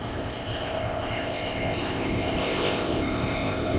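Airplane flying over, its engine noise growing steadily louder: a broad rumble with a steady whine on top.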